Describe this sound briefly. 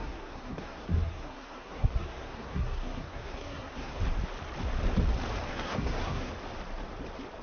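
Rushing water of a river riffle around a kayak, with wind buffeting the microphone in gusts.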